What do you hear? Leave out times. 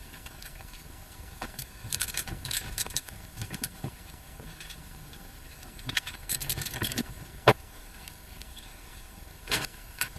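Small metal hardware on a bank of LiFePO4 cells, such as bus bars and terminal parts, clinking and rattling in short clusters, with scattered sharp clicks, as the connections are handled.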